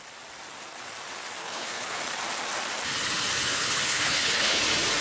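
Heavy rain pouring down as a steady hiss that grows louder. About three seconds in, the low rumble of motorbikes and scooters on a wet road joins it.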